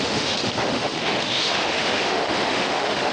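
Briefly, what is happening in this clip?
Rough storm surf breaking and washing up a sandy beach, mixed with strong wind buffeting the microphone.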